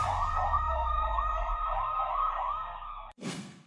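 Emergency-vehicle siren in a fast yelp, about three sweeps a second, over a low rumble. It cuts off abruptly just after three seconds and is followed by a short swoosh that falls in pitch.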